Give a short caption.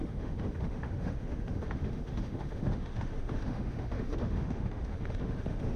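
Wind buffeting the microphone while mountain bike tyres roll over a loose gravel trail, with frequent small clicks and rattles from the bike jolting over stones.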